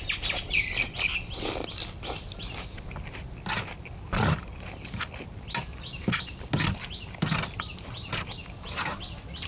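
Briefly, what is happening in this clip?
Birds chirping.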